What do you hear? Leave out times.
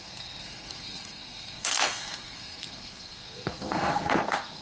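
Clicks, taps and scrapes of antique binocular parts being handled and turned in the fingers: brass eyepiece rings and the body knocking and rubbing.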